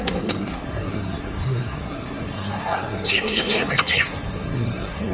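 Pet budgerigars chirping: a few short chirps at the start, then a quick flurry of chirps about three to four seconds in.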